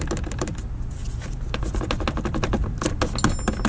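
Plastic coolant reservoir of a Subaru WRX clicking and rattling in rapid, irregular taps as it is jiggled by hand, over a steady low engine hum. This is checked as a possible source of the car's rattle.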